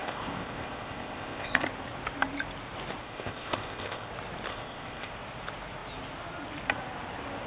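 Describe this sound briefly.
Outdoor ambience: a steady background hiss, broken by a handful of sharp clicks scattered through it and a few faint short high chirps.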